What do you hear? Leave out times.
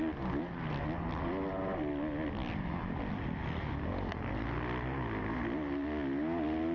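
Kawasaki KX450F motocross bike's single-cylinder four-stroke engine heard onboard at race pace.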